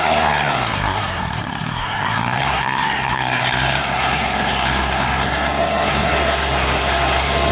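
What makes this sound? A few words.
tractor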